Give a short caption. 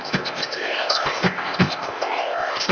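A basketball being dribbled on a hardwood court, with irregular sharp bounces, sneakers squeaking in short rising-and-falling chirps, and an arena crowd murmuring underneath.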